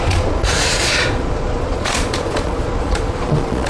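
Clear acrylic quilting rulers handled on a cutting mat: a few sharp clicks and taps, with a short sliding hiss about a second in as a long ruler is pushed across the mat, and another click near two seconds.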